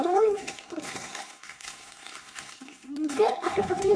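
Thin plastic packaging crinkling as hands work it open, in short faint rustles, with a little murmured speech.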